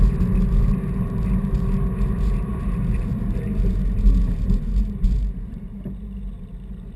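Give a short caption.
Sports car engine running in slow city traffic, its pitch rising and falling as it pulls away and eases off several times.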